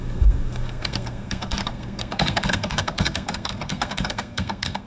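Computer keyboard typing: quick, irregular key clicks, several a second, starting about a second in, after a soft low thump.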